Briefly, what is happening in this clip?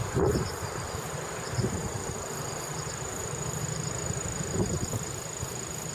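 Insects calling in a steady, high-pitched drone in overgrown summer vegetation. A few short soft knocks break in.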